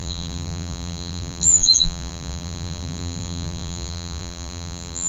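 Small songbirds calling: a quick cluster of high, sharp chirps about one and a half seconds in, with fainter chirps near the start and again near the end, over a steady background hiss.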